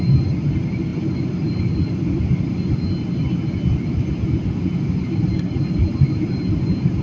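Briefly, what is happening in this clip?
Steady low rumble of an aircraft's engines and airflow heard inside the cabin as the plane descends to land, with a faint, thin high whine above it.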